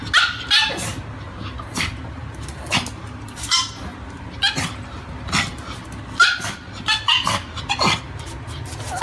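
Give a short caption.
Small Pomeranian–Pekingese mix dog barking in short, high-pitched yips, irregularly spaced and sometimes in quick pairs: excited play barking.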